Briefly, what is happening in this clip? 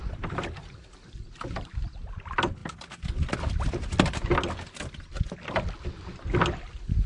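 Wind on the microphone and water slapping against a small wooden fishing boat, with irregular knocks and rustles as a hook line is hauled hand over hand into the hull.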